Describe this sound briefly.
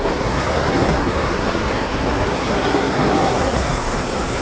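Ocean surf washing onto a beach.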